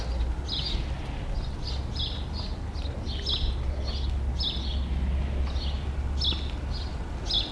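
Small birds chirping over and over, short high chirps every half second to a second, over a steady low rumble.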